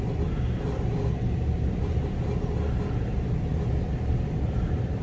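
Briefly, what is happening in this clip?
Steady low rumble and hiss of background room noise, with no distinct event.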